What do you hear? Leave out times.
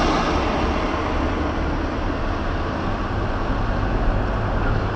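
Vehicle sounds.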